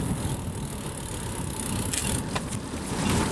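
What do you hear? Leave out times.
Riding noise from a crossbike on city roads: tyre and road rumble with wind on the microphone, the bike rattling, and a couple of sharp clicks over bumps.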